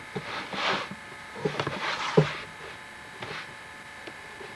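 Kitten moving about on a vinyl floor: soft scattered taps with two brief rustles about one and two seconds in, over a faint steady high hum.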